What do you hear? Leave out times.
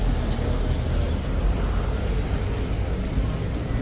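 Busy street ambience.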